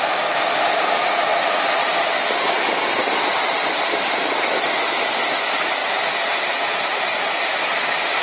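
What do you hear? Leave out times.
Steady rush of airflow over the canopy of a Schleicher ASK 21 two-seat glider in flight, heard from inside the cockpit.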